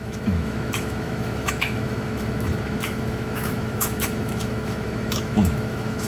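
Biting and chewing corn on the cob close to the microphone: a string of sharp, crisp crunches as the kernels are bitten off the cob, with wet chewing between them.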